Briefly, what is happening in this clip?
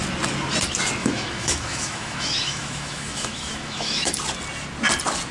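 Stiff urad dal dough being pounded on a grooved stone pata with a stone varvanta. It gives irregular sharp knocks, about ten.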